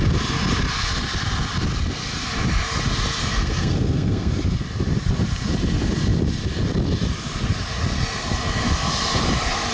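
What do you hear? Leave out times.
Airbus A321neo's CFM LEAP-1A turbofans running at low taxi power as the airliner taxis past: a steady engine whine over a low, fluctuating rumble.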